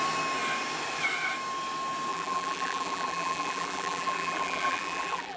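Makita DUB362Z 36V cordless leaf blower spinning up with a quickly rising whine, then running at full speed with a steady high whine over a loud rush of air. It is switched off near the end and its pitch falls as it winds down.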